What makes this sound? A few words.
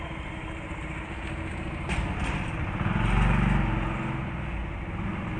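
outdoor ambience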